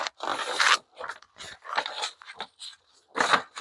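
Spyderco Yojimbo 2 folding knife slicing through thin phone-book paper: a run of short, uneven cutting strokes and paper rustles.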